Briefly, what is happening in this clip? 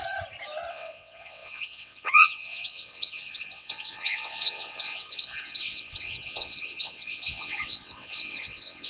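Common myna nestlings begging.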